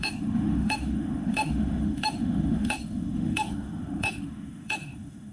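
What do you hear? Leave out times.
Smartphone metronome app clicking at 90 beats per minute.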